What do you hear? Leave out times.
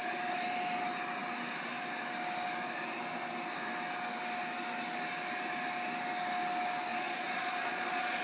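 Handheld leaf blower running steadily, a constant whine over the rush of air.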